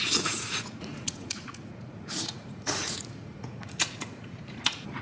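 A man eating a prawn with his fingers, close to the microphone: three short crunchy bites and chews, with sharp wet clicks of the lips and mouth in between.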